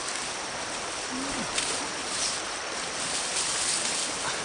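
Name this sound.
outdoor ambience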